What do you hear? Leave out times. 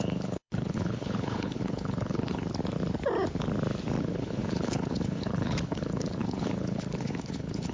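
Domestic cat purring steadily and faintly while grooming.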